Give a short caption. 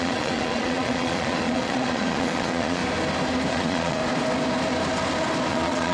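Empty coal train's hopper cars rolling past, with a steady drone and wheel clatter.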